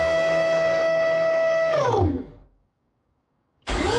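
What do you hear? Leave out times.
Car engine being started.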